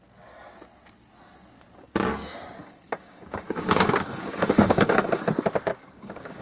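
Handheld camera being picked up and moved: a sudden rustle about one and a half seconds in, a click, then a run of rapid rustling, knocking and handling noise.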